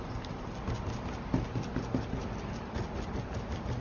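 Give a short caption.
Paintbrush bristles dabbing and stroking liquid resin into woven carbon fiber cloth: a faint, rapid scratching and ticking.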